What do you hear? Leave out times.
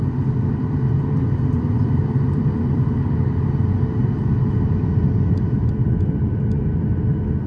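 Cabin noise inside a Boeing 737 MAX 8 on the ground.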